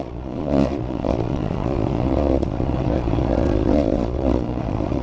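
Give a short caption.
A 2016 Kawasaki KX450F's single-cylinder four-stroke engine running under load on a rough trail.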